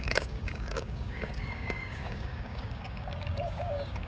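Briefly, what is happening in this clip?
A dog chewing and crunching a raw chicken foot, with irregular sharp crunches of small bones.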